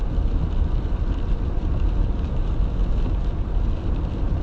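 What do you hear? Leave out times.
Steady car-interior driving noise: a low engine and road rumble with the hiss of tyres and rain on a wet road, heard from inside the cabin.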